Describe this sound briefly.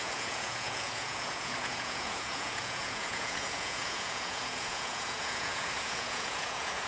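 OO gauge model train running along its track, heard from a camera riding on the train: a steady, even running noise of wheels and motor, with a couple of faint clicks.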